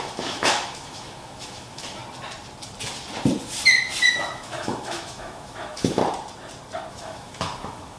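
Small dog whimpering twice in short, high-pitched notes about three and a half seconds in, with scattered taps and footsteps on a concrete floor.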